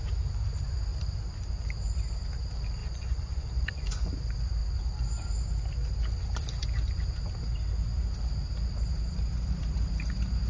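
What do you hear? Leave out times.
Insects in the forest: a steady high-pitched drone over a low rumble.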